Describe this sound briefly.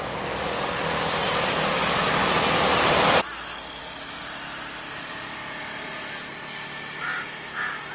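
Crows cawing from the treetops.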